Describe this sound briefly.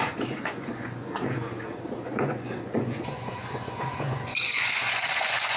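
Egg and sliced onion being beaten in a steel bowl, a utensil clicking rapidly against the metal.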